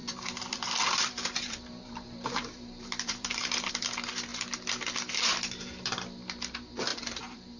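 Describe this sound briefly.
Unboxing handling: a small cardboard box opened and a single-board computer slid out and unwrapped from its anti-static plastic bag, the bag crinkling and rustling in irregular bursts with small clicks and taps.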